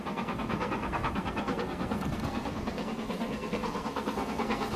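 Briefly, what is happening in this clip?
Steam locomotive approaching along the line.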